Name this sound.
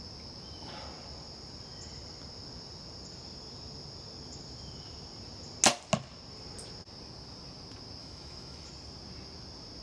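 bow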